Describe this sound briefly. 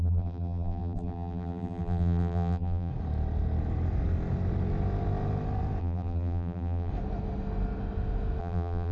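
Yamaha sport motorcycle engine being ridden hard.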